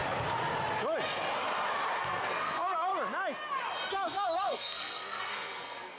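Indoor volleyball rally: the ball is struck with a sharp slap about a second in, over steady crowd noise echoing in the gym, and players or spectators shout in two quick bursts of short rising-and-falling calls around the middle.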